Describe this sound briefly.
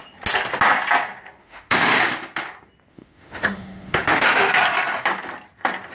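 Plastic and sheet-metal panels of a Savin 9113 copy machine clattering, scraping and knocking as its covers are pulled apart and lifted off, in several separate bursts with a few sharp knocks.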